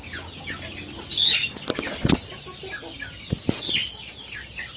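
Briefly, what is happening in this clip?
Dong Tao chickens clucking on and off, with a few sharp knocks.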